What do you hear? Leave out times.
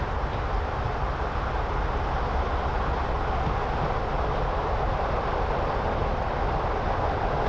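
BR Class 44 'Peak' diesel locomotive D8 Penyghent's Sulzer twin-bank 12-cylinder engine running steadily as the train approaches.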